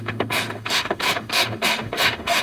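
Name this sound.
ratchet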